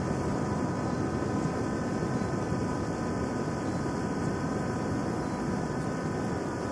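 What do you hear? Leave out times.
Multirotor drone hovering close by, its propellers giving a steady, even whine over a constant rushing background noise.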